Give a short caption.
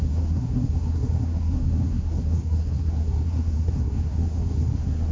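A cold 427 Ford big-block V8 with a four-barrel carburetor fires up almost at once and settles into a steady, even fast idle, held up by the electric choke's high-idle setting.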